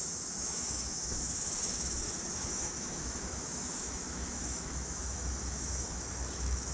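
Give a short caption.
A steady, high-pitched chorus of insects chirring without a break.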